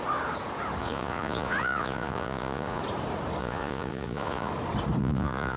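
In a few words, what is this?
goose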